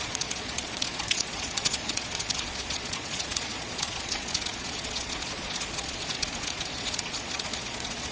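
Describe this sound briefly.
Steady rain falling, a dense, even spatter of small drop ticks with no let-up.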